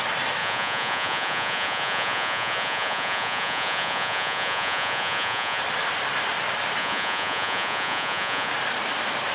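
HO scale model freight cars rolling past on track, a steady rolling noise of small metal wheels on the rails.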